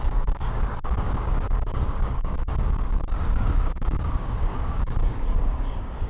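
Motorcycle riding along at steady road speed: a loud, steady low rumble of wind, engine and road noise on a helmet-mounted microphone, with faint scattered clicks.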